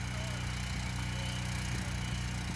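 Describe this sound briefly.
Little Beaver hydraulic earth drill's small gasoline engine power unit running steadily, driving the hydraulic drive head as it turns a screw anchor into the ground.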